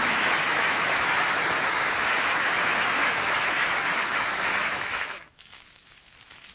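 Audience applauding after a speech. The applause cuts off abruptly about five and a half seconds in, leaving faint room noise.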